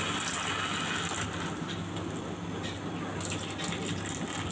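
Milk poured onto hot grated carrots fried in ghee in a kadai: a faint pouring sound with a light sizzle and crackle, fainter after the first second and a half.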